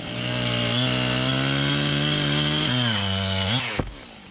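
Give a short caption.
Redmax two-stroke chainsaw cutting into a standing tree trunk to fell it. It runs at full throttle in three long runs.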